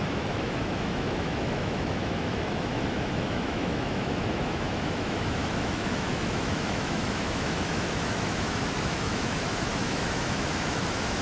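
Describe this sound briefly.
Creek water rushing steadily.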